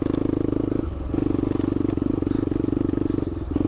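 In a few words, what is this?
engine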